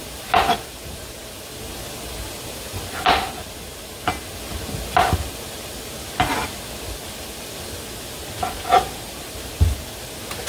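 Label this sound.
knife chopping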